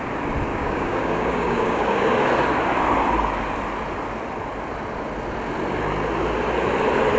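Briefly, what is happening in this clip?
Urban road traffic heard from a moving bicycle: cars and trucks running past.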